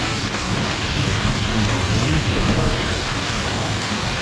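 Heavy rain pouring down steadily, a dense even hiss of rain on surfaces.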